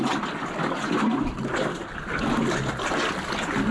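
Small waves sloshing and gurgling in the hollows under a rocky shoreline ledge, swelling and falling irregularly.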